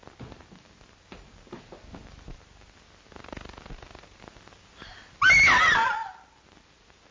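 A woman's short, shrill scream about five and a half seconds in, falling in pitch. Before it come scattered soft knocks and shuffling.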